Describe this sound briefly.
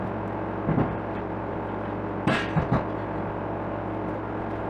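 Clatter and knocks of a metal table frame and loose screws being handled on an upturned acacia wood tabletop.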